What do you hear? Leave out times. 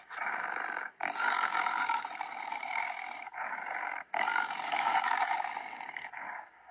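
Malayan tiger growling and roaring in a long, rough series of calls, broken by many brief, sudden gaps.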